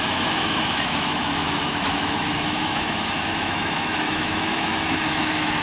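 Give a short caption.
Crawler bulldozers' diesel engines running steadily as the machines work.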